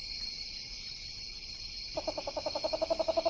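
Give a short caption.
Laughing kookaburra calling.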